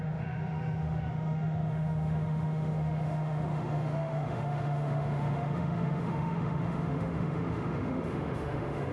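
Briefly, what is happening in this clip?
A Safetran Type 3 E-bell at a railway level crossing rings with steady, evenly spaced strikes.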